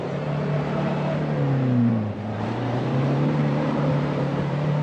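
Off-road SUV's engine revving hard under load as its wheels spin and churn through deep mud. The engine note sags briefly about two seconds in, then picks up again and holds.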